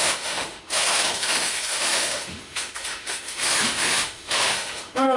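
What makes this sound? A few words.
plastic packaging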